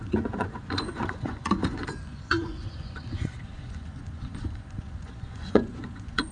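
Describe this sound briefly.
Scattered light clicks and knocks over a steady low rumble.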